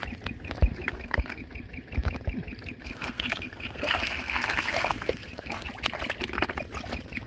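Shallow muddy water splashing and trickling as hands rinse a freshwater mussel and feet wade through it, with many small scattered knocks and a fuller burst of splashing around the middle.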